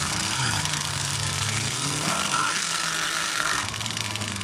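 Small engines of radio-controlled model racing boats running with a steady buzz. A higher-pitched engine whine comes in about two seconds in and cuts off near four seconds, all over wind noise on the microphone.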